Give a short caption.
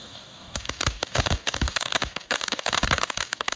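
Firework going off: a brief hiss.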